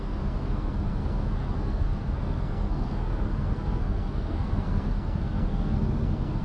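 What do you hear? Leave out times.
Steady low rumble of an idling vehicle engine, with no sudden events.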